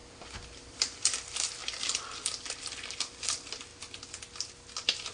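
Gloved hands rubbing grease onto a rubber O-ring and handling small rocket-motor parts: a string of soft rustles, squeaks and small clicks starting about a second in, over a faint steady hum.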